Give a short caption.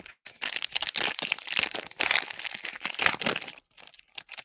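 Foil wrapper of a 2023 Panini Prizm football card pack being torn open and crumpled by hand.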